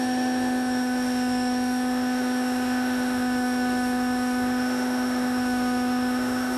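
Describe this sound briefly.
Raptor 90 SE radio-controlled helicopter with an O.S. nitro engine, wearing an Agusta A109 scale body, hovering. The engine and rotors hold a steady, high-pitched whine at one constant pitch.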